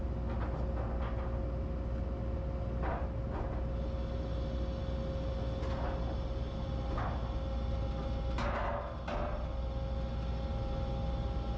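An engine idling steadily, with irregular metal clanks and knocks as steel pallet racking is unloaded; the loudest two clanks come close together about eight and a half seconds in.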